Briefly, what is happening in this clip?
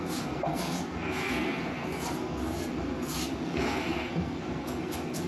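Stainless steel Rex Ambassador safety razor scraping through lathered stubble in many short, irregular strokes, over a steady low background hum.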